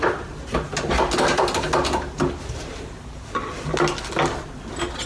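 Irregular clicks and knocks of hand work on a rim night latch fitted to a wooden front door, as its fixing screws are replaced and the lock is handled.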